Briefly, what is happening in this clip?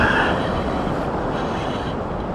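Wind rumbling on the microphone over the steady wash of shallow surf, with three brief hisses.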